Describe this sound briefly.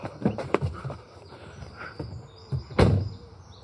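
Light clicks and knocks of movement inside a car.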